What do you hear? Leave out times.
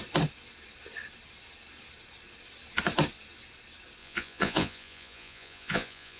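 Clicking of a computer mouse and keyboard.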